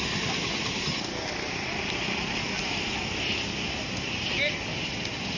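Steady roadside traffic noise of vehicle engines, with indistinct voices in the background.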